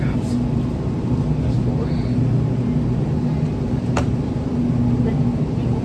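Steady low hum of refrigerated freezer display cases, with one sharp click about three and a half seconds in.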